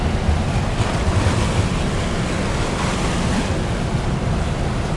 East Lighthouse, Battery Parade, Whitby, UK - east pier ... outgoing tide ...
east pier ... out going tide ... lavalier mics clipped to T bar on fishing landing net pole ... placed over edge of pier ... calls from herring gulls ...